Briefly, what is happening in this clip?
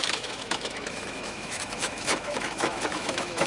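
Shattered car window glass crunching and tinkling as it is pushed and raked out of the window frame by gloved hands, a dense run of small irregular clicks and crackles.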